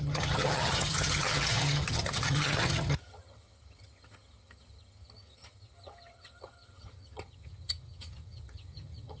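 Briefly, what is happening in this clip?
Chickens clucking.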